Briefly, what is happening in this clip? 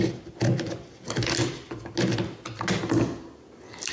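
Plastic clicking and clacking as the locking knob on a Stonecho mini electric chainsaw's side cover is turned by hand to unscrew the cover from the bar-mounting screw.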